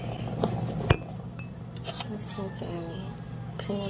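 A table knife clinking and scraping against a plate while spreading a sandwich: several sharp clinks, the loudest about a second in.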